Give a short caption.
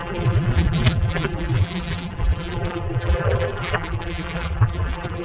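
Makeup kabuki brush bristles swept over the microphone, a steady swishing hiss with a few small clicks.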